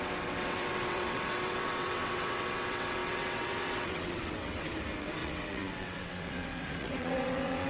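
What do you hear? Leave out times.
Revolution A-1 prototype race car's engine from the cockpit, running hard at full throttle.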